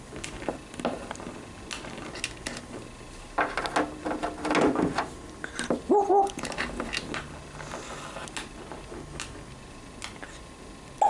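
African grey parrot clicking and tapping its beak on a wooden perch, with a scraping rustle about three and a half to four and a half seconds in. Twice it gives a short hiccup-like chirp, once around the middle and once near the end.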